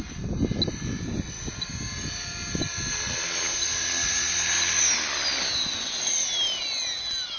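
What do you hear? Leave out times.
Align T-Rex 450 electric RC helicopter's motor and rotor whining.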